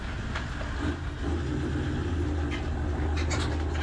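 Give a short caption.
Toyota Land Cruiser four-wheel drive crawling over a rutted dirt track: a steady low engine drone, with repeated knocks and rattles from the body and its load as it bounces through the ruts.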